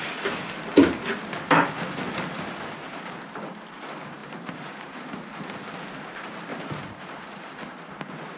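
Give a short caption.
Metal parts of a loudspeaker compression driver being handled by hand.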